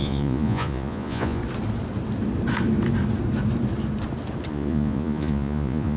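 Metal tags on a husky puppy's collar jingling in a few short clinks as she jumps and rears up, over a steady low background hum.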